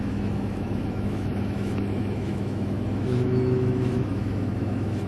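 Steady mechanical hum of a convenience store's refrigerated coolers and ventilation, with a brief higher tone joining for about a second midway.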